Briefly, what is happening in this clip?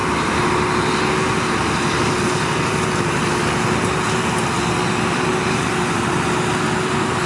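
Tractor running steadily under load while it pulls and drives a Massey Ferguson 185 large square baler through straw, with a steady hum from the machinery throughout.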